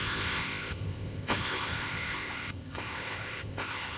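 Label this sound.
overlock machine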